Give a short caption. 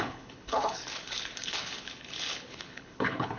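Wrapping crinkling as it is handled, with several sharp clicks and knocks of hard plastic as drone batteries are fitted into their charging hub.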